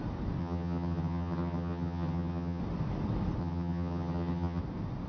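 Steady low rumble of cabin noise inside a Boeing 757-200 on final approach with its flaps extended: the engines and the airflow past the airframe.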